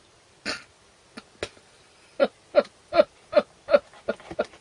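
A woman laughing: a breathy puff, then a run of about ten short pitched "ha" pulses, roughly three a second, fading toward the end.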